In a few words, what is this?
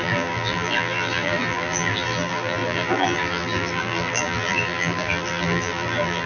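Lego bricks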